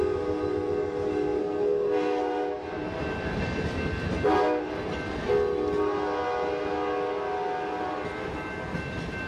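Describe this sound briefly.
Amtrak GE P42DC diesel locomotive's horn sounding again and again as the train runs close past.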